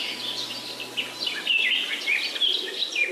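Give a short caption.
Birds chirping and calling.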